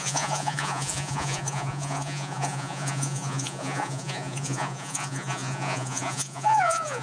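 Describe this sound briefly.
Two large dogs playing rough, a Great Dane and a mastiff-type dog, panting heavily with scuffling.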